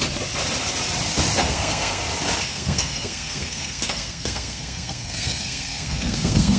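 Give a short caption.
Combi 2EZXXL carton erector running, its pneumatic cylinders and suction cups cycling as corrugated cartons are erected. Repeated hisses of compressed air run over a steady hiss, with sharp mechanical clacks.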